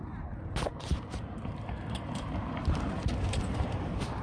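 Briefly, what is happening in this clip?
Steady outdoor background noise with a few sharp knocks and bumps from a handheld phone being handled.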